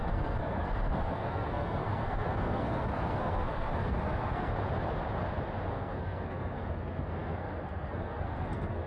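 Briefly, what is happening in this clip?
Daihatsu Feroza 4x4 driving along a gravel track: the engine runs steadily under a continuous rush of tyre noise on gravel.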